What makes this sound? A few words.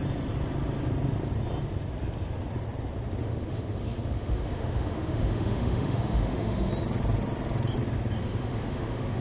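motorcycle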